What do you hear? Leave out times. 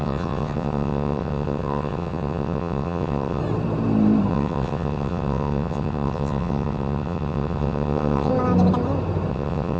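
Steady low drone of car and motorcycle engines in slow city street traffic, heard from inside the car, with a few brief sounds over it.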